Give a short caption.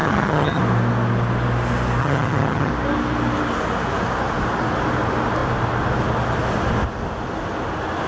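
Steady street traffic noise, with a motor vehicle's engine running close by.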